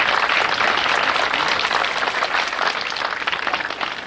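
Crowd applauding, the clapping loudest at the start and dying away toward the end.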